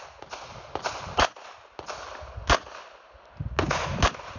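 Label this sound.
pistol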